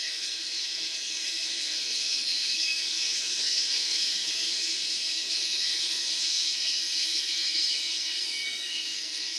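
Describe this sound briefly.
Double-stack intermodal train rolling past close by: a steady high hiss of steel wheels on rail, with faint steady ringing tones in it.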